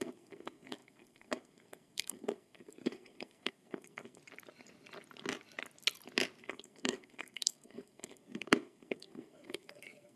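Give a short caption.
Eating a thick cream mixed with crunchy nut crumbs.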